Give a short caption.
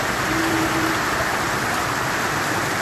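Heavy rain falling steadily, an even hiss of downpour on the street, cars and roofs.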